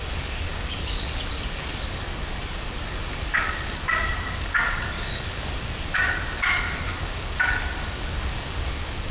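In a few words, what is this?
turkey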